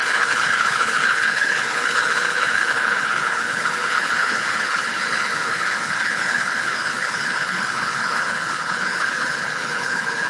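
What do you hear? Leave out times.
Model railway train running around its track: the locomotive's small electric motor whining and the wagons' wheels rolling on the rails.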